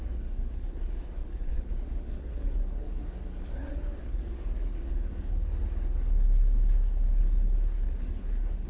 Salos, Lithuania, in the tube (amplified)
some tube for rain water on the ground. small microphones in it. amplified silence.